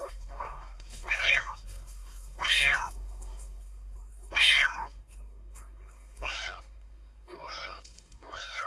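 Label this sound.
kitten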